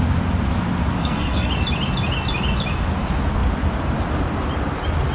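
Steady rush of flowing stream water, with a small bird chirping a quick run of short, high notes from about one to three seconds in.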